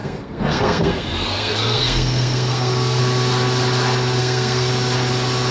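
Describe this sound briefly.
CNC vertical milling machine.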